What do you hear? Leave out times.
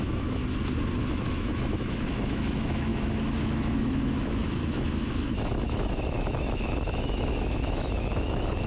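KTM Adventure R's parallel-twin engine under way.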